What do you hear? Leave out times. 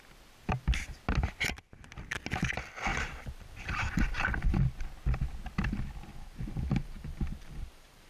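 Handling noise from the sled-mounted camera being moved and reset: a run of sharp knocks and thumps, with rubbing rustle between them, and a few more scattered knocks later on.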